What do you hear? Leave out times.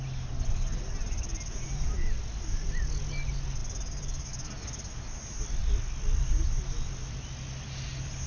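Insects chirring in a high, pulsing band that swells and fades in repeated bursts, over a low steady hum and rumble.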